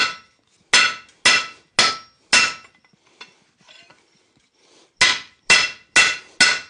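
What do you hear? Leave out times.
Hand hammer striking a glowing iron bar on an anvil.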